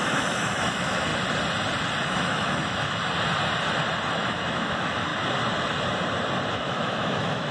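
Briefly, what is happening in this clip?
Jet engine noise from a Boeing 737 rolling out on the runway after landing, a steady rushing roar that slowly fades as the plane moves away.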